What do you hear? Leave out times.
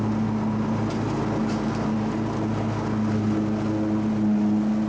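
Cub Cadet XT1 Enduro lawn tractor engine running steadily at working speed while mulching leaves on a lawn.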